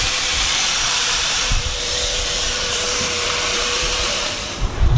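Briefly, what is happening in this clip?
Handheld electric fogging sprayer running steadily, its motor whining under a constant hiss as it mists decontamination solution.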